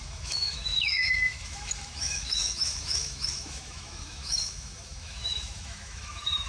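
Birds chirping in the trees. A loud whistle slides down in pitch about a second in, then comes a quick run of short rising chirps, over a steady low rumble.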